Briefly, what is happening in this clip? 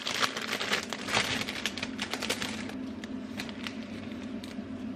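Bunches of cut flowers being handled and their stems trimmed.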